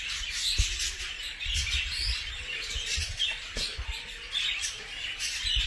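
Small birds chirping and chattering steadily in the background, with a few soft low knocks about a second in and again near four seconds.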